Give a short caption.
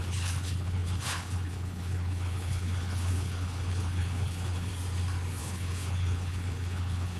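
A steady low hum, with a few faint rustles as a bed sheet is smoothed and tucked.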